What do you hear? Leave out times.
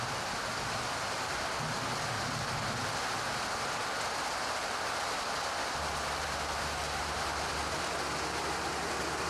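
Loud, steady rushing noise spread evenly from low to high.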